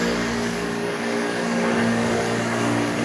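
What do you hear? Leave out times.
Hoover Junior Exclusive U1206 upright vacuum cleaner running while it is pushed over carpet.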